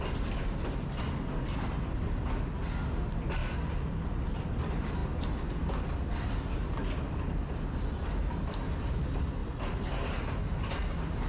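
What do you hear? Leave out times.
Passenger coaches of an arriving express train rolling along a station platform: wheels clicking over rail joints over a steady low rumble.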